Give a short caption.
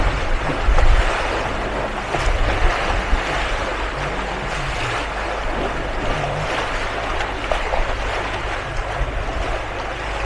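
Wake water rushing and churning steadily past a sailing trimaran's stern, with an uneven low rumble underneath.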